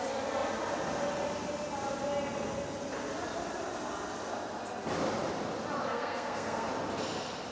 Faculdade De Belas Artes, foyer Porto, Portugal - FBAUP foyer ambience
student activity in the foyer of the Fine Arts School of Porto
Portugal, European Union, 10 April 2013